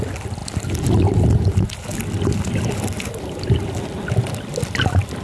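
Muffled water noise picked up by a submerged camera while snorkeling: low rushing and sloshing with scattered small knocks, louder for about half a second around a second in.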